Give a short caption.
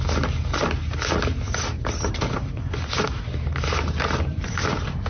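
Paper banknotes being counted by hand: a steady run of quick, irregular rustles and flicks as bills are peeled off a stack one after another.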